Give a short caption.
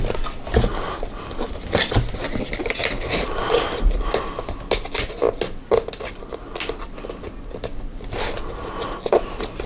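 Cardboard retail box and its insert being handled and pushed back together: irregular rustling, scraping and small sharp clicks of card and plastic tape tab.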